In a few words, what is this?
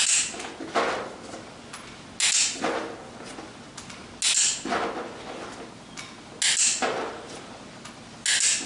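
clicker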